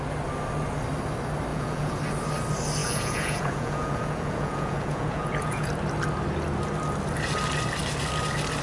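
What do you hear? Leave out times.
A steady low mechanical hum, like a running engine, with a faint high tone that comes and goes in short beeps.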